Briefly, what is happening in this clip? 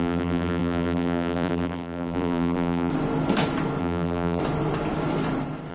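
A steady low mechanical hum, with a few short clicks scattered through it.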